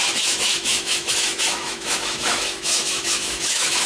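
Paintbrush scrubbing oil paint onto a canvas in quick, short hatching strokes, about four a second, the brush pushed against the lie of its bristles.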